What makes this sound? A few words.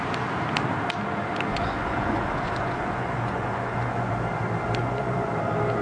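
drone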